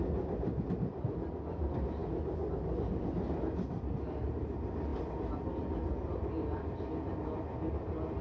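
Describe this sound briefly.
Tobu 10000 series electric train running at speed, heard from inside the car.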